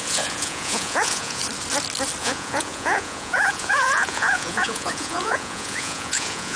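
Two-week-old Siberian husky puppies whimpering in short, high squeaks, coming thickest in the middle.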